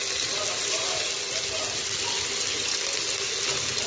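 Freshly added sliced onions sizzling in hot oil in a steel pot: a steady frying hiss with a few light crackles.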